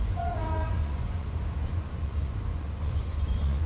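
Diesel locomotive running at speed: a heavy low engine and rail rumble mixed with wind, with a short horn toot about half a second in.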